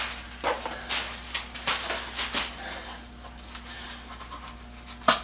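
Hands rustling as a glove is pulled on: a series of soft, hissy rubbing strokes, then a sharper click about five seconds in. A faint steady low hum runs underneath.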